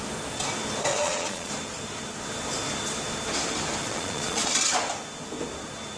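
Steady machinery noise of a commercial dish room, with scattered clatters of dishware and racks; the loudest clatter comes about four and a half seconds in.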